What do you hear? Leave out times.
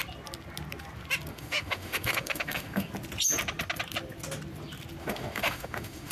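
Zebra finches pecking at millet seed in a metal feeding tray: a busy run of small irregular clicks and seed rustles, with short bird calls now and then.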